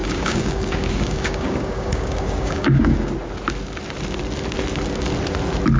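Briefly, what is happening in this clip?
Hands squeezing and crumbling dyed gym chalk in a bowl of loose chalk powder: a continuous soft powdery rustle, broken by a handful of short, louder crunches as lumps of pressed chalk give way. A faint steady hum lies under it.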